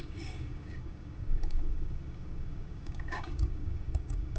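A few scattered clicks from a computer keyboard and mouse, with a brief squeak about half a second in.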